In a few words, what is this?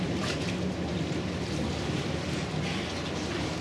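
boat engine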